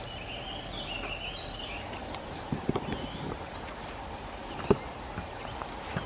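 Footsteps crunching on dry leaf litter on a forest trail, with a sharp snap about four and a half seconds in. A bird sings in high chirps through the middle.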